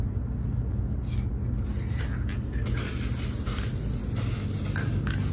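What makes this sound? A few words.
spray can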